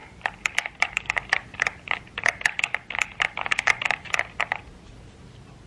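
Zuoya GMK87 tenkeyless mechanical keyboard being typed on: a quick, dense run of keystroke clacks that stops about five seconds in.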